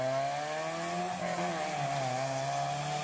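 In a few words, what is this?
car exhaust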